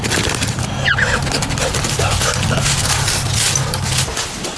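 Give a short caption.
Irregular crunching and rustling of dry leaf litter and twigs as a person moves through the undergrowth, with a few short high chirps.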